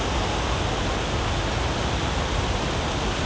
place revisited: spring Sunday early evening
(SD702, AT BP4025)
Berlin, Germany, 10 May 2015